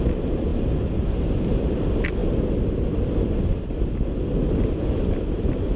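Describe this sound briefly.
Steady loud rush of wind over the microphone of a camera riding on a road bike descending at speed, with no change through the descent.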